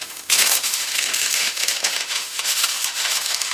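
A sheet of decoupage paper rustling and crinkling as it is handled and folded, in small irregular crackles, with a louder rustle about half a second in.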